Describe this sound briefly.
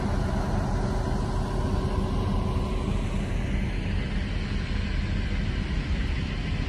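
A motor vehicle engine idling with a steady low rumble that holds at an even level, under a wash of outdoor noise.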